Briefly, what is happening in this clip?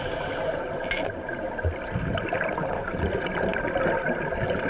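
Underwater sound picked up through a camera housing.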